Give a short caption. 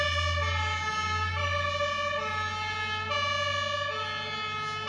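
Two-tone sirens of several fire engines on an emergency run, alternating high and low and overlapping out of step with each other.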